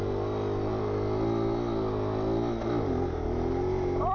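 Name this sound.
motorcycle engine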